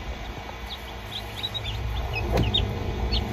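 Newly hatched silkie chicks peeping faintly: many short, high peeps, a few each second, starting about half a second in.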